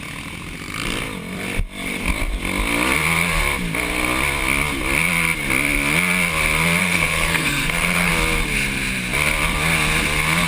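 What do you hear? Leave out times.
Dirt bike engine running under load, its pitch rising and falling again and again as the throttle is worked along a bumpy trail.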